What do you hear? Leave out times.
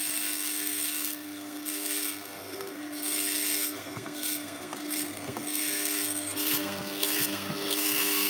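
An electric power tool running at a steady speed with a constant hum, working wood.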